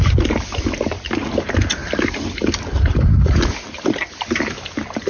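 Eleven-day-old Dalmatian puppies squirming and grunting softly, with scattered small clicks and a couple of low bumps, one just after the start and one about two and a half seconds in.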